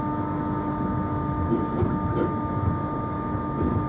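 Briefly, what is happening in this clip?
Cabin of a London Underground Jubilee Line 1996 Tube Stock train running along open track: a steady rumble.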